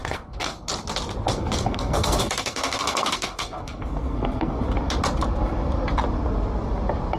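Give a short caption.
Airsoft gunfire: scattered sharp snaps of shots and BB hits.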